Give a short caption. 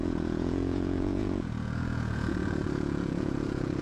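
Dirt bike engine running while being ridden, its note rising and falling as the throttle opens and closes.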